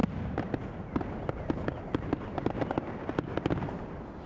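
Aerial fireworks salute bursting overhead: an irregular run of sharp bangs and crackles, several a second.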